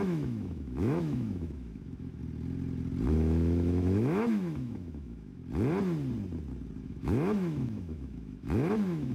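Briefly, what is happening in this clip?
Kawasaki Ninja ZX-10R's inline-four idling through an aftermarket exhaust.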